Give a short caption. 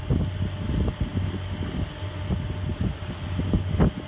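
Wind buffeting the phone's microphone in irregular gusts aboard a moving sailing catamaran, with a steady low hum underneath.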